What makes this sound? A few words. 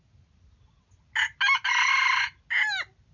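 rooster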